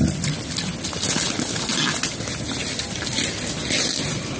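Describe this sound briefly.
Several small Chrouk Kandorl pigs feeding on banana leaves: irregular crunching, tearing and rustling of leaves as they chew and root, with an occasional grunt.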